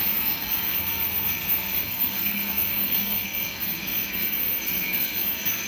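Toy train set running: a steady whir with faint held tones over it.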